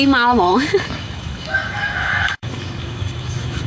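A rooster crows once, briefly and steadily, and is cut off suddenly a little past halfway. A low, steady background noise follows.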